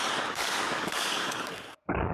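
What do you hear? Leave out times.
.22 LR gunfire hitting soda cans.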